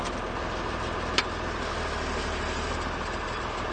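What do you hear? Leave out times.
Farm tractor engine idling steadily.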